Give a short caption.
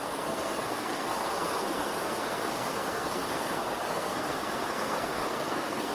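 Mountain torrent rushing over a small rocky cascade, a steady rush of water.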